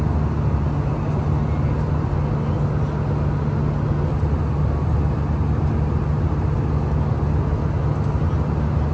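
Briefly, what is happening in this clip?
Airbus A320 cabin noise in cruise: a steady low drone of engines and airflow.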